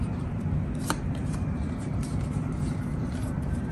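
Baseball trading cards from a freshly opened hobby pack being thumbed through by hand: faint soft slides and ticks of card stock, with one sharper click about a second in.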